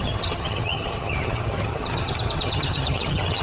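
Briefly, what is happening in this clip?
Small songbirds singing.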